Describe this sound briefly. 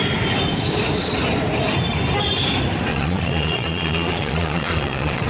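Diesel engine of a Tata bus running close by, a steady rumble with high squealing tones that come and go.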